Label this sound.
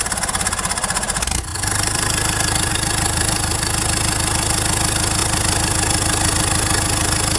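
diesel engine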